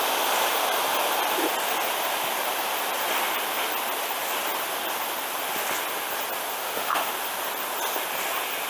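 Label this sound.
stream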